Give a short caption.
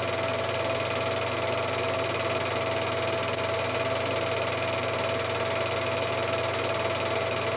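Film projector running steadily.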